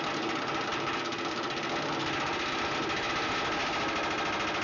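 Pneumatic rivet gun hammering rapidly and steadily on a hot steel rivet, forming the rivet's head to close a riveted steel joint.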